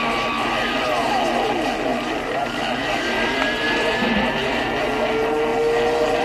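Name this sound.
CB radio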